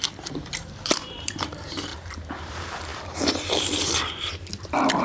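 Close-miked eating sounds of people eating rice and curry by hand: chewing and wet lip smacks with sharp mouth clicks. Two short voice-like mouth noises come about three and four and a half seconds in.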